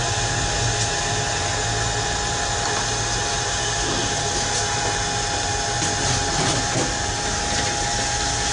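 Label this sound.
rework station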